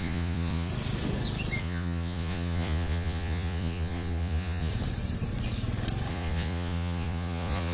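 Motorcycle engine running steadily, a low hum.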